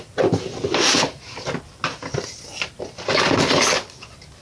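Handling noises from a doll box: cardboard and plastic packaging rustling and scraping in several short bursts, the longest a little past halfway.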